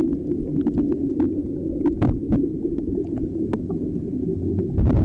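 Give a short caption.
Sound through a submerged camera: a steady muffled underwater rumble of moving water and air bubbles.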